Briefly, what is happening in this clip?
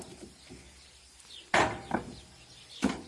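Stones striking the steel bed of a farm trailer.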